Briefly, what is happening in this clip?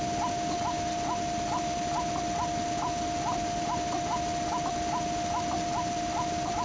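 White-breasted waterhen (kareo) call.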